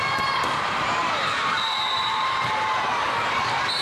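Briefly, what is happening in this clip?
Busy indoor volleyball tournament hall: players and spectators shouting and cheering over a constant crowd din, with volleyballs being struck and bouncing on the courts, all echoing in the large hall.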